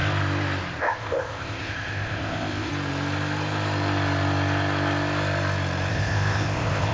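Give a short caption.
150 cc automatic ATV engine revving up and down as the quad is ridden through snow, its pitch rising and falling with the throttle.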